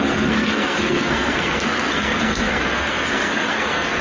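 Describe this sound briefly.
Steady rain pouring down on roofs and trees.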